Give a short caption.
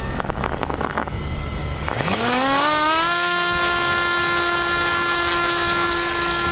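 The electric motor and propeller of an FPV model aircraft in flight.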